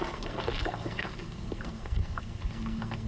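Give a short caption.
Double-bladed kayak paddle dipping and pulling through lake water.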